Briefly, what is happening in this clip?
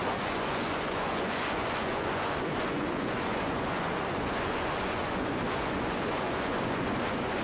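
Airflow hissing steadily over the onboard microphone of a small electric FPV model airplane in flight.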